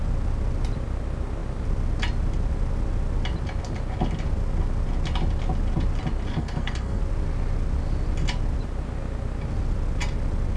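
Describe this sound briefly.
Scattered, irregular small clicks and taps of hardware being handled: washers, a nut and bolt being fitted by hand under a small air compressor mounted on an air tank. A steady low hum runs underneath.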